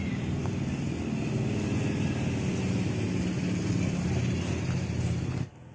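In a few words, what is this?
spray gun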